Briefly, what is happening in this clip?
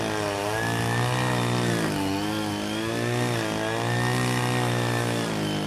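An engine running steadily.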